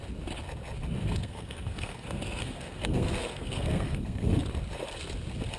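Walking through dry grass and brush: footsteps and rustling of clothes and gear, with wind rumbling on the microphone of a body-worn camera.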